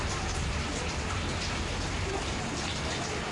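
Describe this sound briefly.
Steady rain: an even hiss of falling rain, with many small sharp ticks of single drops striking close by.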